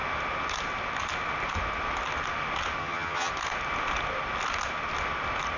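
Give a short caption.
Plastic 3x3 Rubik's cube layers clicking as they are turned quickly by hand: an irregular run of sharp clicks over a steady background hiss.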